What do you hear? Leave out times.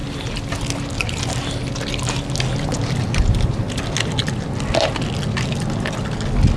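Dogs licking and gnawing raw chicken close to the microphone: wet smacking and many small clicks.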